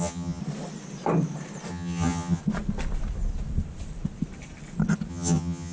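Irregular knocks and thuds from work on the timber roof rafters of a cinder-block house: boots on the block walls and wood being handled, with a low rumble from about halfway.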